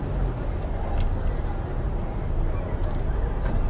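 Night street noise at a crowded outdoor party: indistinct voices over a steady low rumble, with a few faint ticks.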